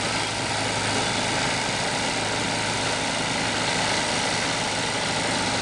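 John Deere two-stage walk-behind snowblower running steadily, its engine under load as the auger and impeller throw snow out of the chute.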